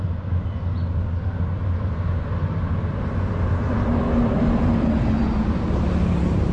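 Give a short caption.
Large tour buses passing along a road.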